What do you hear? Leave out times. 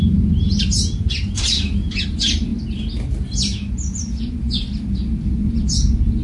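Small songbirds chirping, many short high calls in quick succession, over a steady low rumble.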